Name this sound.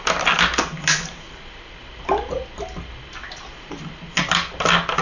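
clicks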